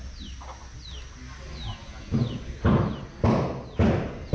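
Loud sharp knocks at a steady beat, about two a second, starting about halfway through. Before them a faint high chirp falls in pitch, repeated about twice a second, over a low hum.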